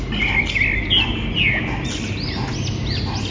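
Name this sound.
bird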